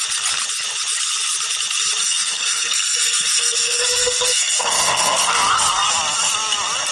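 Wire cup brush spinning in a drill press, scrubbing the metal of a rice cooker pan with a steady hiss. About four and a half seconds in, a lower, wavering whine joins in as the piece is pressed harder and turned against the brush.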